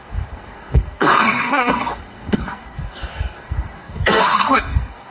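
A man coughing and clearing his throat into a microphone, in two short bouts: one about half a second in, just after a sharp click, and another near the end.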